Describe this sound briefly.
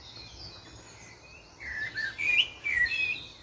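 Several wild birds chirping and singing, their calls overlapping.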